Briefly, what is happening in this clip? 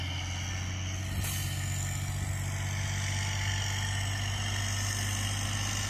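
Delivery truck's engine running steadily, growing gradually louder.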